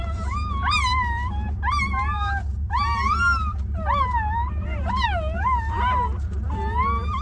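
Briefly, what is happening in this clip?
Newborn puppies crying, many short high-pitched squeals and whimpers overlapping without pause, over a steady low hum.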